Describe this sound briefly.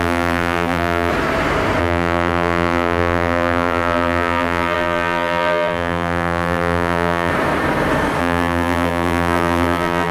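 Farm tractors' diesel engines running as they drive past one after another.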